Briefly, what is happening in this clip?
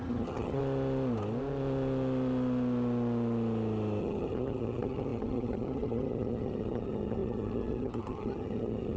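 Kawasaki Z900RS inline-four through a Misty Kintaro short-pipe aftermarket muffler, heard from the rider's seat while riding. The exhaust note climbs as the bike accelerates and drops sharply at each upshift.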